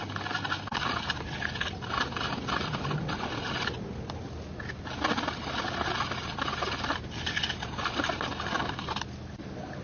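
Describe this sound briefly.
Metal palette knife stirring and scraping thick paint in a plastic palette well, an uneven scraping broken by a few sharp clicks.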